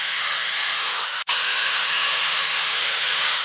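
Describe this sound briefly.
Angle grinder with a sanding disc running against a wooden knife handle and the steel tang beneath it, grinding and smoothing the wood.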